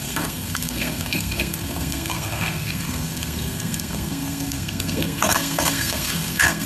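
Garlic cloves sizzling in hot oil with curry leaves and green chillies in a kadhai, frying for a tempering. From about five seconds in, a steel ladle stirs them, with sharp clicks and scrapes against the pan.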